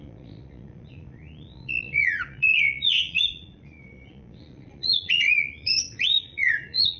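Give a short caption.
Black-breasted oriental magpie-robin (kacer) singing in loud bursts of rapid, sweeping notes.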